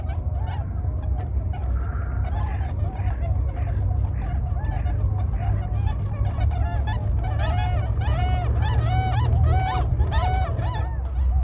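A flock of Bewick's swans (tundra swans) calling: a continuous chorus of short calls, growing louder and fuller from about six and a half seconds in as several birds call together.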